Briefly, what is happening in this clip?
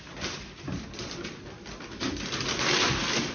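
Gift wrapping paper being ripped off a large box and crumpled: irregular crackly rustling and tearing.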